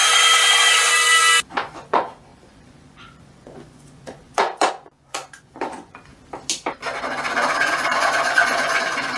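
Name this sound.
workshop tools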